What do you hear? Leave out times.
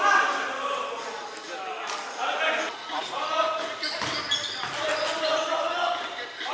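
A basketball bouncing on a hardwood gym floor, echoing in a large hall.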